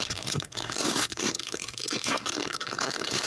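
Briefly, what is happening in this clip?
Thin clear plastic bag crinkling and crackling as it is pulled open and plastic toy track pieces are slid out of it.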